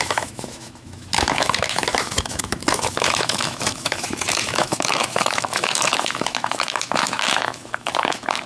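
Crinkling of the laminated foil entrée pouch of an LRP ration, filled with hot water and freeze-dried spaghetti, as hands squeeze and crumple its top. A few faint clicks first, then steady irregular crinkling from about a second in.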